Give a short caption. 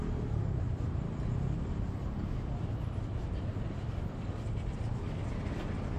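City street traffic: cars and a small van driving past, a steady mix of engines and tyre noise.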